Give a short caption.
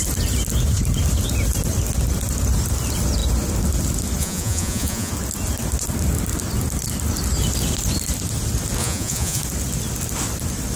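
Bonfire of wooden pallets and logs burning.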